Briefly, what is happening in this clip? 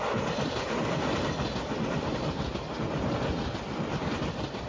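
Five-car Anpanman-liveried limited express electric train passing close by on ballasted track.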